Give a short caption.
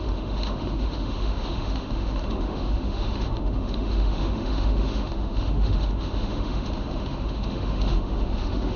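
A car driving through typhoon rain and strong wind: steady road and wind noise with rain on the car, and a deep rumble throughout.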